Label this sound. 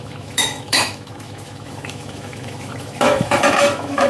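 pot and lid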